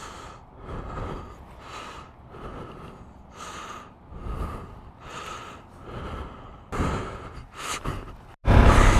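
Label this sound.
breathing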